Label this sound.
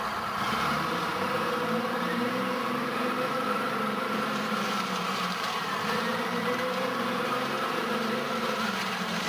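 vehicle engine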